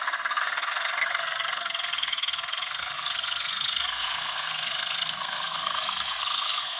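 Tractor-engine running sound, steady with a fast knocking rattle, thin and high-pitched with almost no deep low end.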